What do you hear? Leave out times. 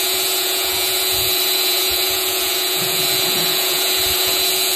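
Bosch EasyAquatak 120 electric pressure washer running with a steady motor hum while its lance sprays a hissing jet of water onto a car.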